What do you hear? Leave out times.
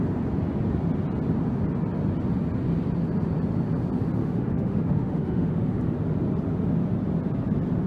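Steady cabin noise of an Airbus A350-XWB in flight: an even, low rush of airflow and engine noise heard inside the passenger cabin, with a faint low hum beneath it.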